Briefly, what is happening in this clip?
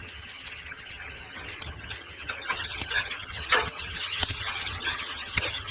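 Battered egg pieces, onion and spices sizzling in a non-stick frying pan.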